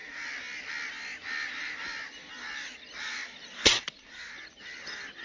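A single sharp air-rifle shot from a Gamo Replay 10X break-barrel about three and a half seconds in, followed by a smaller click. Birds call over and over throughout, about twice a second.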